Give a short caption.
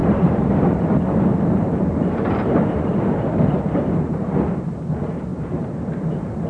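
Steady rumble and rattle inside 1922 Peter Witt streetcar 2424 as it runs along the track.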